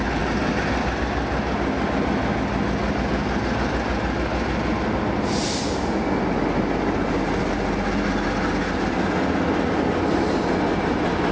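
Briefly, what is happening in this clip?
Diesel-electric locomotive's engine running as it slowly pulls a passenger train away.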